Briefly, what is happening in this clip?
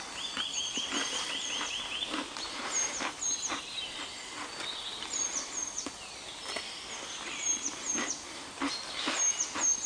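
Forest birds calling: short high double chirps repeat throughout.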